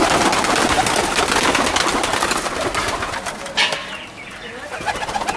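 Domestic pigeons flapping their wings, a dense clatter of wingbeats that eases off after about three seconds, with one last flurry near four seconds.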